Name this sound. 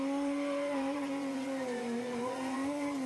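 engine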